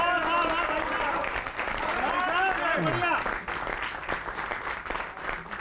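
A studio audience applauding after a comic punchline, with several voices calling out over the clapping for roughly the first three seconds, after which the clapping carries on alone.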